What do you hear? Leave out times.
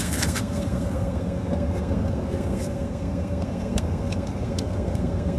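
Safety matches struck on the box several times, short scratchy strikes over a steady machine hum with a held mid-pitched tone from the running log boiler's fan.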